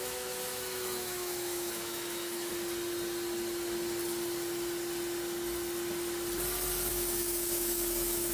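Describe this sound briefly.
Fujihama FJB-302 electric pressure washer (1400 W, 80 bar) running and spraying.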